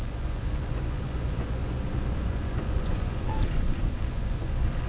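Engine and road noise of a moving vehicle heard from inside the cab: a steady low rumble that grows a little louder about halfway through.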